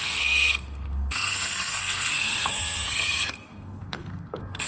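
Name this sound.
cordless drill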